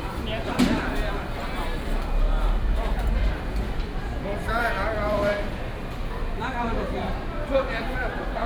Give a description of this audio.
Walking at Traditional market, Traffic sound, Traditional market, Binaural recordings, Sony PCM D100+ Soundman OKM II